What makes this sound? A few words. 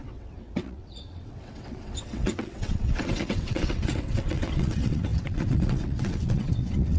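garden cart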